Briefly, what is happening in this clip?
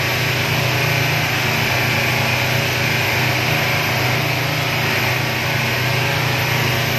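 Motorboat engine droning steadily at cruising speed, with the rush of water and wind as the hull runs through the sea.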